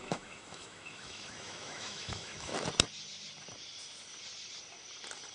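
Outdoor ambience by a reedy marsh: a faint steady high-pitched hum sets in about a second in, with a few sharp clicks, the loudest one just before three seconds in.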